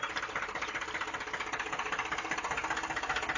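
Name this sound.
tractor engine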